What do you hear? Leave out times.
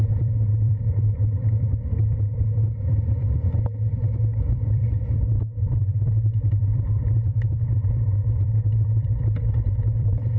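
Loud, steady rumble of a bicycle riding over wet pavement, heard through a camera mounted on the handlebars, which picks up road vibration and tyre noise.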